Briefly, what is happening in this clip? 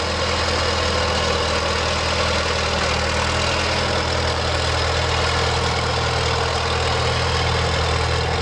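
1954 International Super M TA tractor's four-cylinder engine running steadily through its vertical exhaust stack as the tractor is driven slowly, with no change in engine speed.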